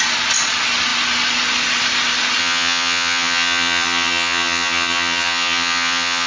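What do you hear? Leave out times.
Electric food processor motor running steadily as it grinds onion, ginger, green chillies and mint into a green masala.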